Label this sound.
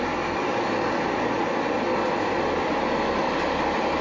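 gas stove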